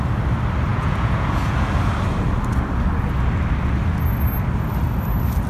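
Steady rumble of city road traffic.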